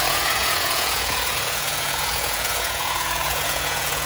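Stihl HSA 25 cordless shrub shear fitted with its hedge-trimmer blade attachment, running with a steady hum as it trims along the face of a hedge.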